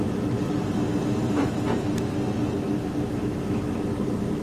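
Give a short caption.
Steady mechanical hum with a constant low droning tone, and a few faint ticks.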